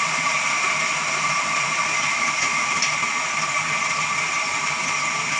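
A large sawmill band saw cutting lengthwise through a jackfruit log with a steady whining buzz.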